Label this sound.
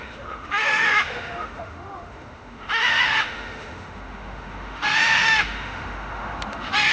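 macaw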